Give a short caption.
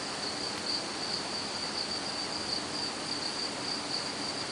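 Crickets trilling steadily in a high, pulsing chirr. Under it.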